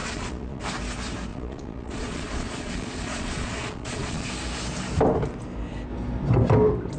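Pump sprayer wand spraying water onto a plastic scoop coater to rinse off screen-printing emulsion, in several bursts with short breaks over about five seconds. A few sharp knocks follow near the end as the coater is handled in the washout sink.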